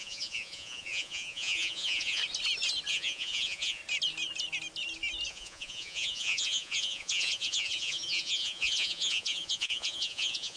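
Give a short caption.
Fieldfare nestlings begging for food at the nest.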